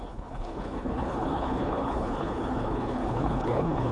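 Car driving, heard from inside the cabin: a steady mix of engine and tyre-on-road noise that grows a little louder about a second in as the car pulls out of a roundabout.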